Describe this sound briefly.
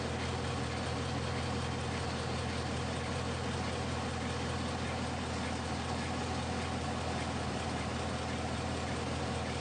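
2017 Chevrolet Silverado's 5.3-litre V8 idling steadily, with a newly replaced brake vacuum pump, the part found to cause its loud ticking.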